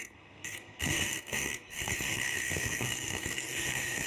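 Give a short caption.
Homemade mini angle grinder, a 775 DC motor spinning a small cutting disc, grinding through a thin iron rod with a steady high-pitched grinding whine. The sound breaks off abruptly and comes back several times.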